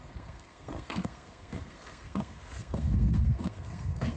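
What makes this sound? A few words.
wind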